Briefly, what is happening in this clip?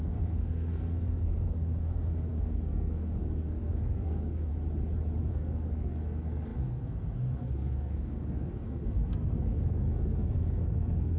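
A car heard from inside the cabin while driving on a wet road: a steady low engine and road drone with tyre noise, its engine note shifting a few times as the speed changes.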